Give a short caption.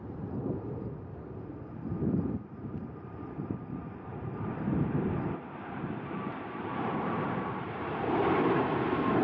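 Jet airliner flying past.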